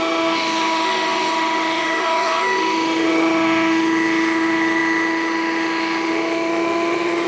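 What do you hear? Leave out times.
Craftsman benchtop thickness planer running with a steady whine while it planes a reclaimed shiplap board.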